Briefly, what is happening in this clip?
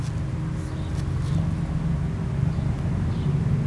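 Steady low outdoor rumble.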